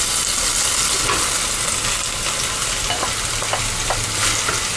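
Oil sizzling steadily in a frying pan of red bell pepper pieces, with a few faint ticks as sliced mushrooms are tipped in from a glass bowl.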